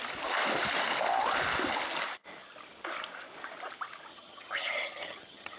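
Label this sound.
water splash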